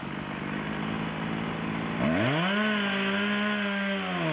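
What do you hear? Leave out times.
Husqvarna 372XP two-stroke chainsaw running at high revs as it cuts into an oak trunk.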